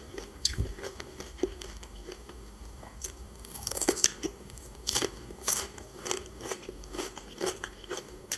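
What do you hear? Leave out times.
Chewing and crunching of raw green bell pepper: a run of short crisp crunches.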